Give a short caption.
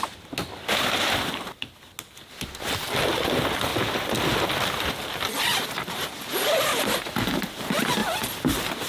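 Hilleberg Allak 3 tent being pitched.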